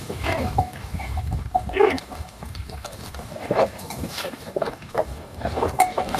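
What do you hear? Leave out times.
A flock of sheep and goats crowding in to eat grain, with their bells clinking again and again, occasional bleats, and the knocks and scuffles of the animals jostling.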